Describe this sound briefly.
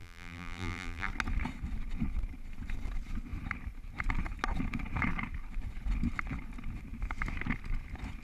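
Mountain bike rolling fast over a dirt singletrack.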